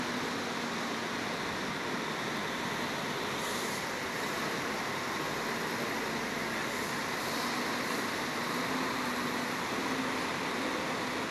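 Double-decker long-distance coach driving slowly across a wet bus-terminal apron, its engine running steadily with a low hum that wavers slightly in pitch, over a continuous wash of noise.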